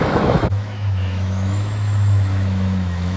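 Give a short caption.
Semi-truck diesel engine working hard under load while dragging a weight-transfer sled in a truck pull, with a thin high whine over the engine noise.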